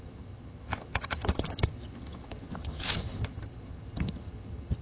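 Handling noise: a run of light clicks and rustles starting about a second in, with one louder rustling swish about three seconds in, then a few more clicks.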